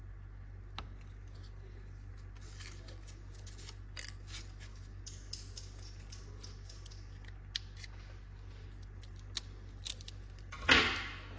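Small clicks and taps of hands handling thin wooden sticks over a steady low hum, with one brief, louder noise about ten and a half seconds in and a smaller one just after.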